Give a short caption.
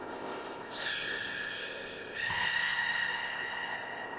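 Beluga whale calling in air.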